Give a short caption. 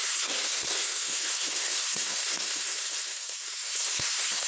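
Snow peas sizzling in hot oil in a wok with fried shiitake mushrooms. The sizzle starts as they go in and carries on steadily while a metal spatula stirs, scraping and knocking against the wok now and then.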